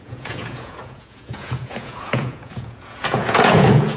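Handling noise from a nylon backpack being laid down and opened and a hydration bladder pulled out: fabric and plastic rustling in short bursts, with a longer, louder rustle near the end.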